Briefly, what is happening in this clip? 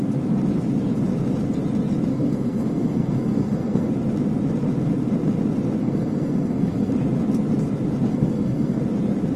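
Steady engine and airflow noise inside the cabin of a jet airliner climbing after take-off.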